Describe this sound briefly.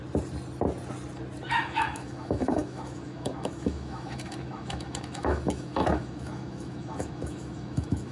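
Pairs of sharp clicks and knocks as the laminator's small electric motor is handled with pliers and a screwdriver, over a steady low hum.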